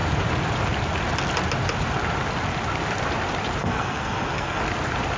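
Steady rain falling, an even hiss with a few sharp drop taps in the first two seconds and one more just before the middle.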